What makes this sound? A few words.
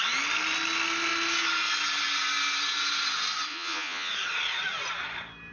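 circular saw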